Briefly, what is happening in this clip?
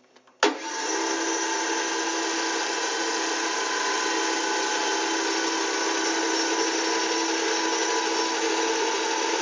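A 20-inch bandsaw cutting a wooden board along a curved line, in footage sped up fourfold.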